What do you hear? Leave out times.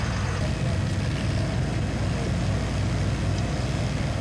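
Parked fire engine's engine running steadily at idle, a continuous low rumble with a hiss over it.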